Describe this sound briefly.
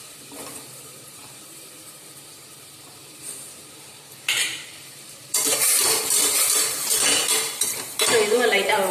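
A metal spoon scraping and clinking inside a steel pressure cooker as diced potato and tomato are stirred, possibly in melted butter. A few light knocks come first.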